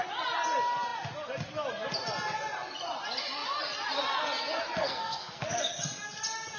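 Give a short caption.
Basketball game play on a hardwood court, quiet: the ball bouncing a few times with dull thuds, sneakers squeaking sharply and often on the floor, and players' voices calling out now and then in a large hall.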